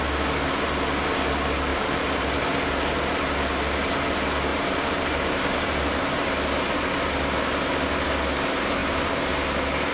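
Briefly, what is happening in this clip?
Four Wright Cyclone radial engines of a B-17 bomber running, heard from inside the fuselage as a loud, steady drone with a low, uneven throbbing beat.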